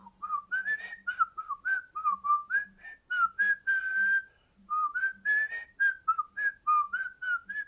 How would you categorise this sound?
Sound effects > Human sounds and actions